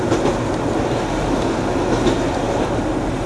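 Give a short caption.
Keihan Ishiyama Sakamoto Line tram running at steady speed, heard from inside the cab: an even rumble of wheels on rail and traction motors.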